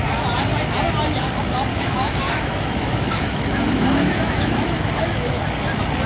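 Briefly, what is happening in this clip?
Steady low rumble of road traffic and idling vehicle engines, with indistinct voices of bystanders talking throughout.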